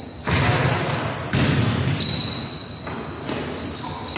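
Volleyball being struck by hands and forearms during a rally on a gym court: two sharp smacks about a second apart, then the loudest smack near the end as a player spikes at the net. Sneakers squeak on the court floor between the hits.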